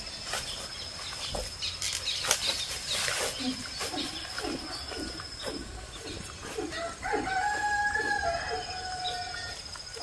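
A rooster crows once, a single long call about two-thirds of the way in, over scattered faint clicks and rustles.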